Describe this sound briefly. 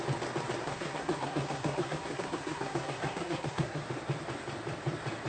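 CNY E960 embroidery machine stitching a design in its hoop: a steady, fast run of needle strokes at an even pace.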